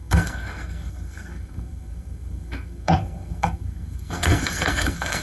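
Kitchen handling sounds: a sharp knock about half a second in, then a knock and a run of taps and clicks near the end as a wooden spoon adds powder to a plastic BlenderBottle shaker cup.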